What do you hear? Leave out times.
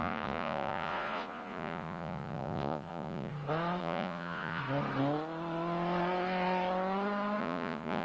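Race car engines revving hard and dropping back again and again as the cars accelerate and brake through a tight slalom course.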